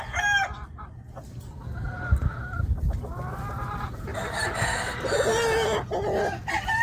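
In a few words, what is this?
rooster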